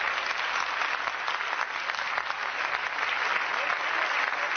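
Audience applauding: dense, even clapping from many hands that holds steady throughout.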